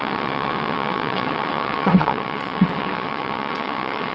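Steady fan-like hiss with a faint whine, typical of an induction cooktop's cooling fan running at high power, with a few short knocks about two seconds in and one more shortly after.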